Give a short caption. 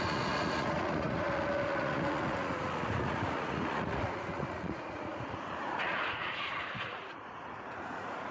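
Sur-Ron X electric dirt bike pulling away.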